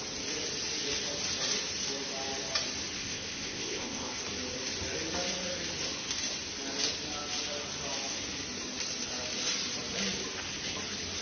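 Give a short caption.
Chopped bell peppers sizzling lightly in a hot pan, with a steady hiss and scattered clicks and scrapes as the pieces are pushed off a plate into the pan.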